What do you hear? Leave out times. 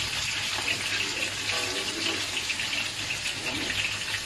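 Chicken meatballs deep-frying in hot oil in a wok: a steady, dense sizzle that slowly gets a little quieter.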